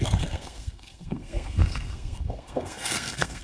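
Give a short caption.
Small splashes and swirls of water as a hooked brown trout thrashes at the surface beside a boat while a landing net is dipped in.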